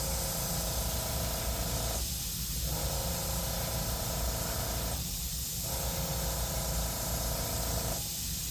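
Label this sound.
airbrush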